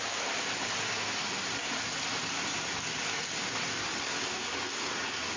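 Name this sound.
blender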